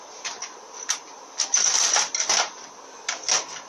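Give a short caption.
Small steel bolts clicking and clinking against each other as they are picked up and sorted by hand.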